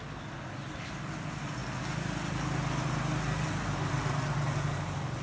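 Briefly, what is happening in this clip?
A motor vehicle passing on the road.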